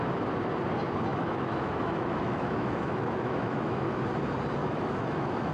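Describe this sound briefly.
Steady traffic noise of a busy city street, an even rush of passing cars with no single event standing out.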